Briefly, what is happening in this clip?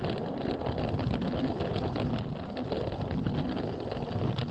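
Battery-powered Plarail toy train's motor and gears running steadily while it carries a camera car along plastic track, with scattered sharp clicks.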